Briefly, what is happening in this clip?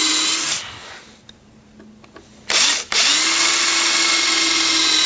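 Electric drill working into the side of a wooden bookcase at screw positions.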